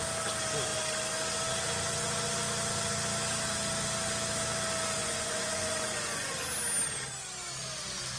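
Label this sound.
drill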